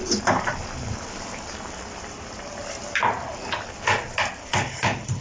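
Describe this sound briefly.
A few roasted cashews crushed by hand in a small bowl: several sharp clicks.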